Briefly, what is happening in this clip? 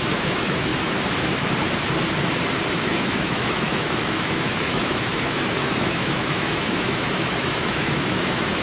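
A steady chorus of insects buzzing high.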